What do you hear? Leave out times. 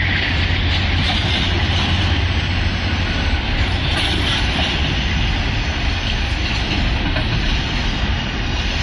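Union Pacific westbound freight train rolling past, its cars' wheels clacking over the rail joints and squealing at times, over a continuous heavy rumble.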